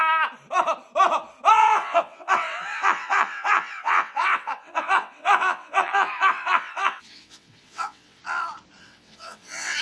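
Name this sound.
laughter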